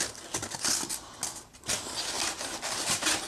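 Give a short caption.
Unpacking noise: plastic wrap crinkling and polystyrene packing rubbing as a plastic-wrapped table frame is lifted out of its foam-lined cardboard box, with irregular rustles, scrapes and a few sharp knocks.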